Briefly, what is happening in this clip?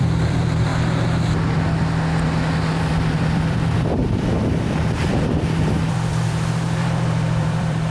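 A steady low engine drone, typical of a fire engine running its pump, under a continuous rushing hiss of hose water and fire.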